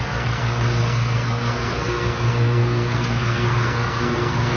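John Deere compact tractor's diesel engine idling steadily.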